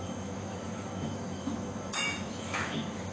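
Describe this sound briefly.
A few sharp clicks and taps of fingers handling and pressing glued paper cut-outs onto a sheet of paper.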